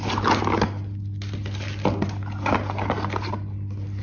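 Paper wrapping crinkling and rustling as a coiled cable is unwrapped from it, in irregular bursts: a sharp crackle about half a second in, more crinkling from about one and a half to three and a half seconds, then it dies away.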